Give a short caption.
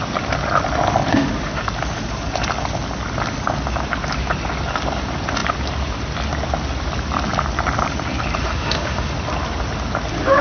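Curry bubbling in a stainless steel pot, with a few sharp clinks of a metal ladle against the pot as it is stirred.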